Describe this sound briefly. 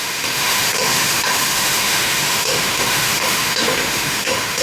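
Chopped onions sizzling in melted ghee in a stainless steel pot, with a steady hiss as they soften. A spoon stirring them clinks and scrapes against the pot at irregular moments.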